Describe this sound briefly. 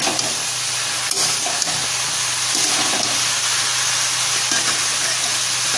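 Grated carrots sizzling in a metal kadhai as they are stirred with a metal slotted spoon.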